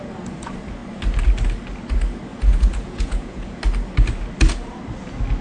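Typing on a computer keyboard: a run of irregular keystrokes, the loudest about three-quarters of the way through, as a file name is entered.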